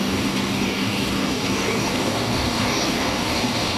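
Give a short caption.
Flour mill machinery running steadily while grinding dry corn into maize flour: a loud, even mechanical noise with a constant low hum.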